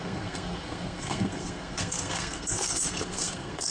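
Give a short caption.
Hands working pickleweed stems in a bowl of water: small splashes and drips, with scattered light clicks and snaps as branches are pulled off the stems.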